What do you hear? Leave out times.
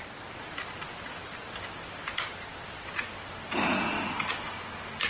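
Sparse metallic clicks and light taps as gloved hands work parts back into an AK-47's receiver.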